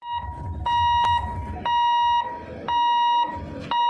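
Railway level-crossing warning alarm beeping: a steady high tone switching on and off about once a second, four beeps, over a low rumble.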